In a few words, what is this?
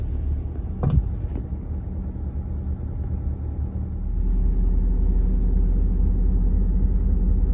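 car engine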